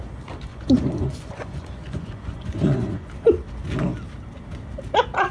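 A puppy making short barks and growls, then a quick run of high-pitched yips near the end.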